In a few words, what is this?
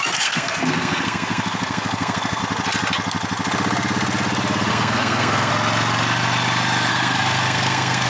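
vehicle engine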